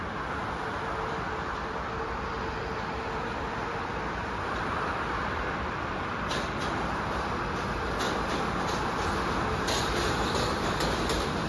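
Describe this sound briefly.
A New York City Subway train running on elevated steel track.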